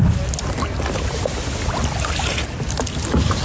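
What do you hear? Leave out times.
Kayak paddle strokes on calm water: a double-bladed paddle dips and pulls.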